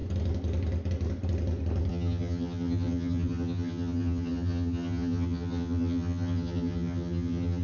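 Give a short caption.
2009 Aprilia Tuono 1000R's V-twin engine starting and idling with its exhaust cans removed, running loud and unmuffled straight from the open header pipes.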